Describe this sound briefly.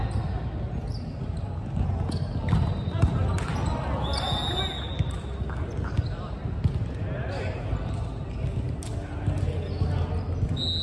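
Indoor volleyball play echoing in a large hall: the ball being struck and bouncing, with repeated sharp smacks and thuds, short high squeaks of shoes on the hardwood court, and players' voices calling out.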